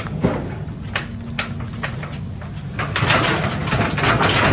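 Scattered sharp knocks on a sheet-metal roof, then about two seconds of louder dense rattling and scraping near the end as macaques clamber across the metal.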